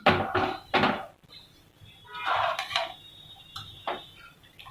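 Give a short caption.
Wire-mesh skimmer clanking against a steel kadai as it stirs through blanched spinach in hot water: several sharp metallic knocks.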